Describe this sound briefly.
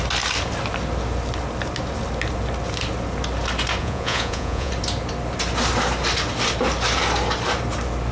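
Hands working powdered gym chalk and small reformed chalk blocks: soft brushing with scattered crisp crackles and taps.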